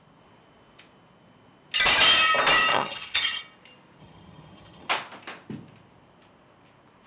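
A loud crash of glass and crockery with ringing clinks, about one and a half seconds in and lasting over a second. A shorter second clatter follows about four and a half seconds in.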